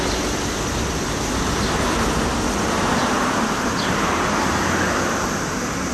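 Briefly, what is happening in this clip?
Road traffic: motor vehicles passing one after another in several swells.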